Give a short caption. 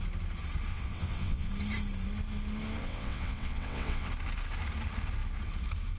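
Porsche Boxster engine revving up and down through an autocross run, its pitch rising and falling several times, under heavy wind buffeting on the camera's microphone and tyre noise on concrete.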